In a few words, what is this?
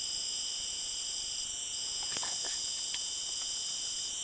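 crickets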